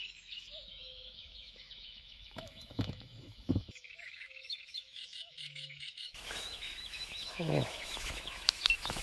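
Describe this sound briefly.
Outdoor lake ambience with birds chirping repeatedly.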